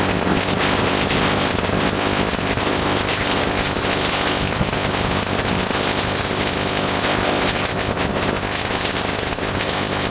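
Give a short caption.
Flex-wing microlight trike in cruise flight.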